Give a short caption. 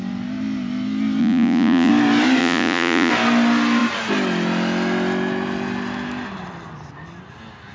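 Peugeot 106 Rallye's four-cylinder petrol engine revving hard as the car is driven through a cone slalom. The pitch climbs and drops again and again with each shift and lift.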